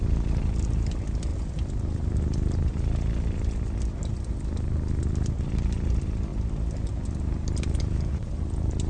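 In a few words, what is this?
cat purr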